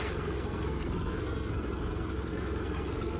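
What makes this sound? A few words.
leaves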